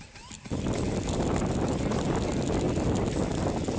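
Wind buffeting the microphone of a bicycle-mounted camera on a fast ride. After a quieter first moment it starts abruptly, loud and steady, and holds.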